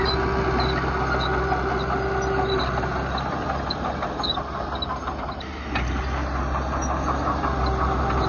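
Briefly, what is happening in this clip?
Komatsu D31P crawler dozer's diesel engine running under load, its pitch and level swelling and easing in cycles.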